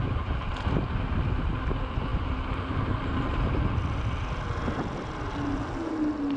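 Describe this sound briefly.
Wind rushing over the microphone, with the rolling rumble of a 29er Haibike hardtail mountain bike on the move.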